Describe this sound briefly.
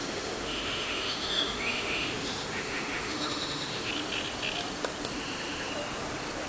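Birds calling and singing without pause, in short chattering phrases of high notes.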